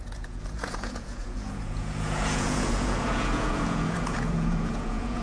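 A motor vehicle's engine passing by, its sound swelling about two seconds in and slowly fading, over a steady low hum. A few light clicks come from a cardboard box being handled.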